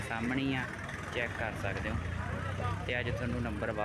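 A diesel tractor engine idling steadily, with people talking over it.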